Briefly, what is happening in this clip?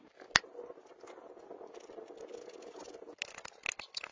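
Metal parts clicking and rattling as a bearing, a splined shaft and a large spur gear are handled and fitted into a Shibaura SD2200 tractor's gear housing.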